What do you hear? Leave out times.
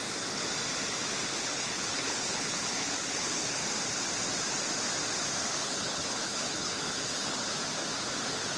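Mountain waterfall pouring down steep rock slabs, a steady rushing hiss of falling water.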